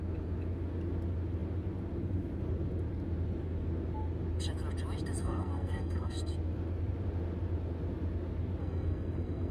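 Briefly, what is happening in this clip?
Steady low drone of engine and tyre noise inside the cab of a vehicle cruising at motorway speed.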